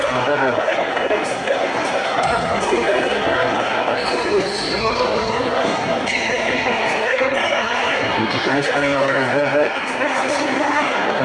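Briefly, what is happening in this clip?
A basketball being bounced on an indoor court, ringing in a large hall, with players' voices talking over it.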